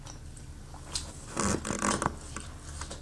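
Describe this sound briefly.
Person eating, chewing and biting into food.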